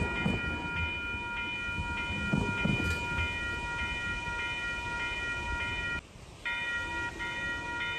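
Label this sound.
train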